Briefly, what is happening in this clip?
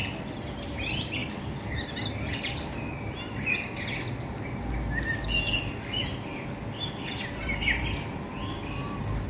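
Small birds chirping in many short, quick, overlapping notes.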